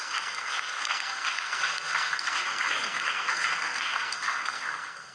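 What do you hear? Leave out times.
Audience applauding steadily.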